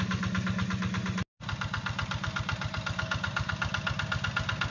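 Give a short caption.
Single-cylinder diesel engine of a Quick two-wheel hand tractor chugging steadily as it pulls a plow.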